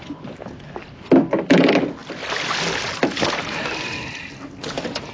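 A few clunks against the boat, then a couple of seconds of water swishing and splashing as a fish measuring mat is rinsed in the sea over the side, with a couple of lighter knocks near the end.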